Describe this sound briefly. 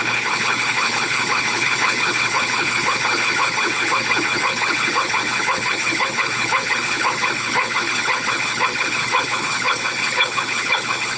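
Metal lathe trepanning into a steel clutch plate with a round-insert boring tool: the cut gives a steady high-pitched tone over the lathe's running.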